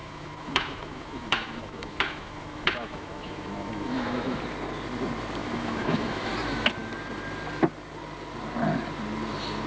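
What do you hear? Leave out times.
Gravelly earth being shovelled and pushed into a grave, with scattered sharp knocks and faint voices under a steady hum and hiss.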